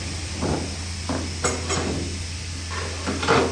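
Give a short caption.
Scattered scuffs, rustles and light knocks of hands handling cardboard packing on a pallet jack.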